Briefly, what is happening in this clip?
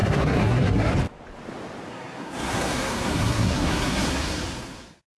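Wind and sea noise on deck of a sailing boat under way, with wind buffeting the microphone.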